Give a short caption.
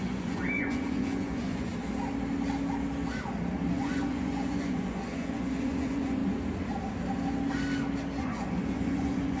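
Yueming CMA1309 CO2 laser cutter cutting sheet material.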